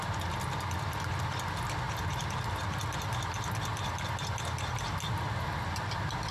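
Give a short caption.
Small wire miso whisk stirring miso paste inside a ladle, its wires clicking faintly and rapidly against the ladle. A steady low hum runs underneath.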